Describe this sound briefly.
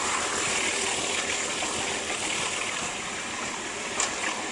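Passenger train cars rolling past on the track: a steady rumble of steel wheels on rail.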